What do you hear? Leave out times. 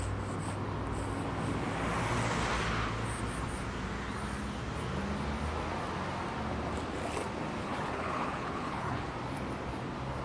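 Street traffic.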